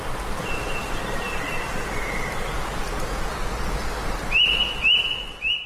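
Forest ambience recording: a steady background hiss with faint bird chirps, then three short, louder bird calls in quick succession near the end as the sound fades out.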